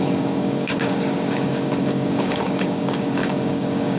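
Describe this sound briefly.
Origami paper being folded and creased by hand.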